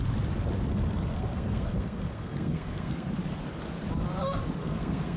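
A steady low rumble with one short honk about four and a half seconds in.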